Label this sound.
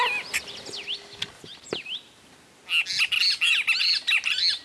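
turkey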